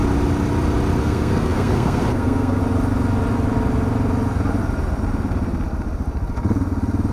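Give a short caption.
Suzuki DR650's single-cylinder four-stroke engine running steadily at cruising speed under the rider.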